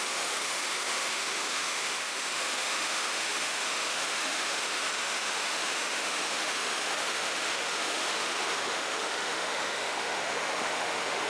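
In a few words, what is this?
creek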